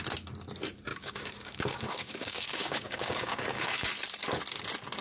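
Small paperboard retail box being opened by hand: scraping and crinkling of the packaging as the box is slid apart, with scattered small clicks and two sharper knocks, about one and a half and three and a half seconds in.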